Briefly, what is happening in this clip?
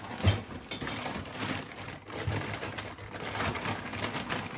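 Knife working on a large snapper.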